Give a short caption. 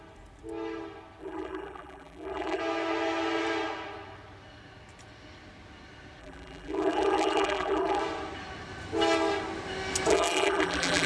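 Diesel freight locomotive's air horn sounding a series of blasts for grade crossings, short and long, getting louder as the train approaches.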